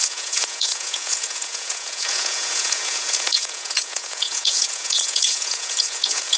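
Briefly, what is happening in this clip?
Small vegetable pancakes of chive-and-potato filling frying in oil in a nonstick pan: a steady sizzle with many small crackling pops.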